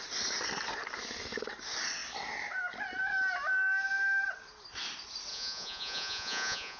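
A rooster crowing once, about two and a half seconds in: a single held call of just under two seconds, rising at the start and dropping off at the end, over faint rustling.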